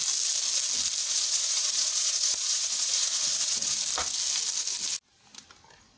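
Spiced shredded chicken sizzling as it fries in oil in a nonstick wok, stirred with a spatula that scrapes and knocks on the pan now and then. The sizzling cuts off suddenly about four and a half seconds in.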